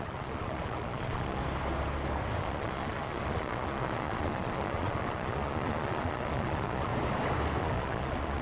恆春鎮砂島, Pingtung County - Tide
On the coast, Sound of the waves, Birds sound, traffic sound
Zoom H2n MS+XY